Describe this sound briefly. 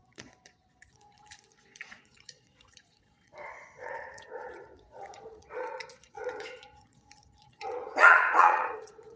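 A dog barking in a run of short barks.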